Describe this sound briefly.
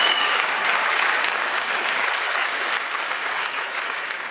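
An audience applauding and cheering.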